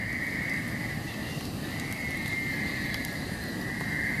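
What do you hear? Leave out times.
Chorus of frogs calling from the water, a steady high-pitched trilling that goes on without a break, with a few faint crackles from a wood fire burning in a metal fire pit.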